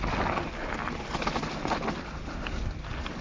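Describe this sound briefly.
Downhill mountain bike on a dirt trail: wind rushing over the camera microphone, tyres on the dirt and the bike rattling.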